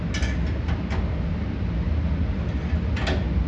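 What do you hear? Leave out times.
Irregular light metal clicks and clinks from a lock washer, nut and bolt being handled and threaded by hand on a bumper bracket, about nine in all, over a steady low hum.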